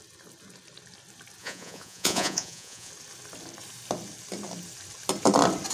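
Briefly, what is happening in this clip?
Chicken karahi sizzling in a pot as its yogurt masala cooks down, with a metal spoon stirring and now and then knocking and scraping against the pot.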